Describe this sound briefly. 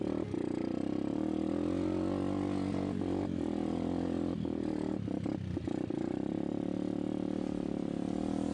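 Dirt bike engine revving up and down as it climbs a rough uphill trail, with occasional knocks from the ride.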